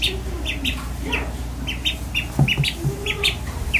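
Duckling peeping: a steady run of short, high peeps, several a second, each dropping slightly in pitch. A few soft low thumps a little past halfway.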